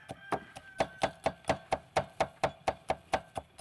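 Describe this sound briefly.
Cleaver mincing garlic on a thick wooden chopping board.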